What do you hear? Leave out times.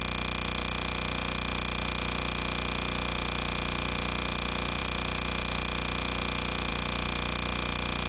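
A steady, unchanging mechanical whirring noise with a faint regular pulse.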